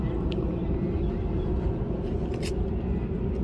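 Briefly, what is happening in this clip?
Open-air park ambience: a steady low rumble and murmur.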